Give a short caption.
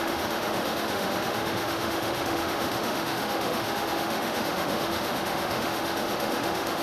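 An engine running steadily with a constant-pitched drone. A hissier noise drops out and cuts back in several times.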